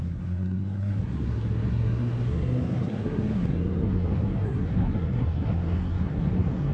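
Car engine drone and road noise heard inside the cabin while driving slowly through town: a steady low hum whose pitch shifts about halfway through.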